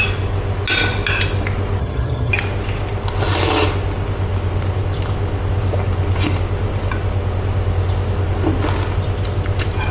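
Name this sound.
cutlery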